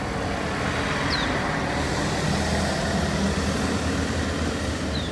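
Road traffic: a passing vehicle's rumble that swells through the middle and eases off near the end.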